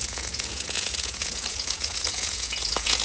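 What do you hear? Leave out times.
Marinated duck sizzling and crackling on an electric grill, its fat and juices dripping onto the red-hot heating coils.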